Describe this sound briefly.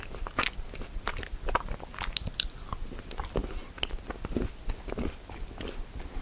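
Close-miked chewing and biting of halva: a continual run of small crunches and wet, sticky mouth clicks.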